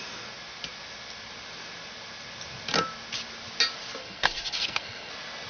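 Light handling clicks and knocks as hands work the rubber coupling between an upflush toilet's outlet horn and its grinder pump: a few scattered ticks, one louder knock about three seconds in, and a quick cluster of clicks around four and a half seconds.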